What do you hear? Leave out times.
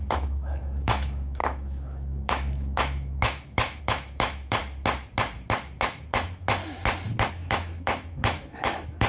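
Steel ball-peen hammer striking the edge of a small quartzite boulder in a long run of sharp blows, spalling flakes off the rock.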